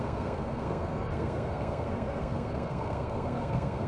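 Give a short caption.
Temsa Maraton coach cruising on a motorway, heard from aboard: a steady drone of engine and tyre noise.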